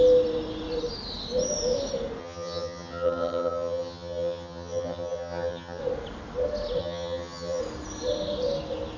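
A dove cooing in a steady run of low, repeated phrases, with high chirping and twittering of swallows and other small birds above it.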